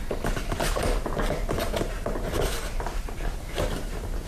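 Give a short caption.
Cardboard toy packaging being handled while plastic twist-lock fasteners are turned to free a toy car from its backing: many scattered small clicks, scrapes and rustles.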